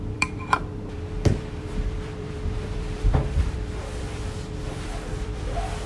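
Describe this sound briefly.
A few sharp clicks from a metal tin being handled and opened.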